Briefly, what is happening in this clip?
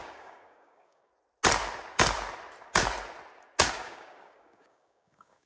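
Gunshots from a 3-gun competitor's firearms, fired in quick strings of two to six shots with short pauses between strings as the shooter moves between targets, each shot ringing out briefly after it.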